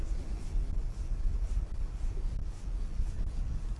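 Strong wind buffeting the microphone on a boat in rough seas: a loud, steady low rumble.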